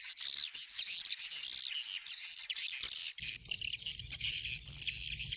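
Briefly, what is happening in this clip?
Dense, high-pitched bird twittering and chirping, many quick calls overlapping.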